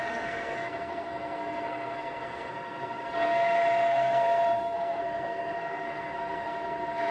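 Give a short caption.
Smart lathe's spindle drive starting up.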